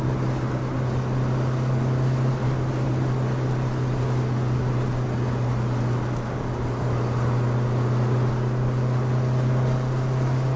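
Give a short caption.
Mazda Miata's four-cylinder engine running steadily at an even cruising speed, with road and wind noise in the open cockpit.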